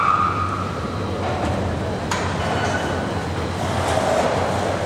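Steady low rumble and din of background noise in a large hall, with a brief high two-tone sound at the very start and a single sharp click about two seconds in.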